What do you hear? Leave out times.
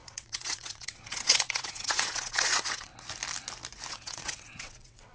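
Foil wrapper of a trading-card pack being torn open and crinkled by hand.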